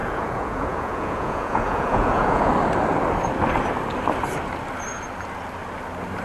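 Road traffic noise that swells as a vehicle goes by in the middle, then fades back to a steady background hum.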